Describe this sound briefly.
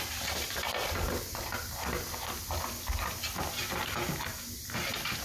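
Golden retriever eating dry kibble from the plastic tray of an automatic pet feeder: an irregular run of crunching, chewing and smacking.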